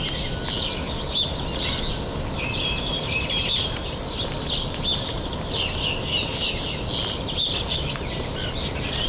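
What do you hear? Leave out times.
Several small songbirds chirping and trilling without pause, many short calls overlapping, over a low, even background rumble, with a few brief knocks.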